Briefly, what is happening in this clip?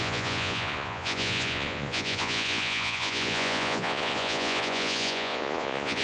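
Sustained battle gunfire, mostly rapid machine-gun bursts.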